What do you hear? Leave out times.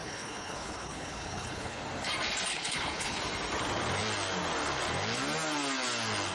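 Honda Mega Pro FI's single-cylinder engine running steadily.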